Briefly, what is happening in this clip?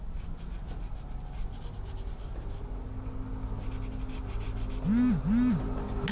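Coloured pencil scratching across paper in quick shading strokes.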